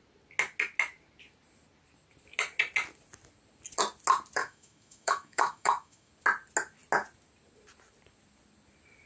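A run of short, sharp clicks: three quick ones, three more about two seconds later, then about ten in quick succession, as made by a person to catch kittens' attention.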